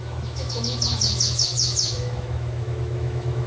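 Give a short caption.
Caged bananaquit (sibite) singing two quick phrases, each a run of about seven high notes sweeping downward.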